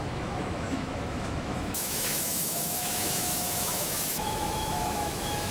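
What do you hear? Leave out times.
Low hum.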